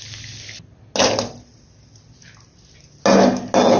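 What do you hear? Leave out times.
A metal spatula scraping and tapping in an aluminium pan in runs of repeated strokes as raisins are fried in ghee.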